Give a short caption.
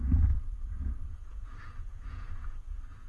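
Wind buffeting the microphone of a skier's action camera, with skis hissing and scraping over snow on a downhill run that swells and fades with the turns.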